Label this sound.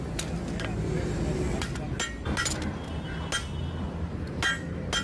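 anvil hammering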